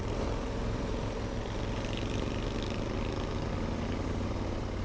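Motorcycle engine running steadily under load, climbing a steep hill, with wind and road noise over it.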